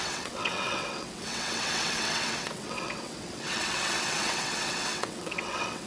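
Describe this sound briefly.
Soft, repeated puffs of breath blown through a drinking straw onto wet acrylic paint to spread the pink cell activator into a bloom.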